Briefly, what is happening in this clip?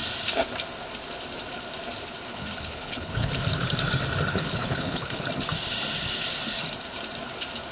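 Scuba diver breathing through a regulator.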